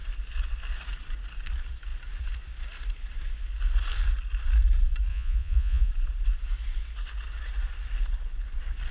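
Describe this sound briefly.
Wind buffeting the microphone of a camera carried by a downhill skier, a constant low rumble, over the hiss of skis carving and scraping on packed snow, which swells and fades with each turn.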